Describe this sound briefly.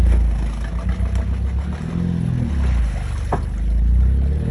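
Jeep Wrangler engine working through slushy water and broken ice.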